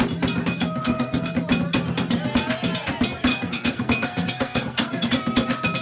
Santiago de Cuba, ritual de vodú, sacrificio de animales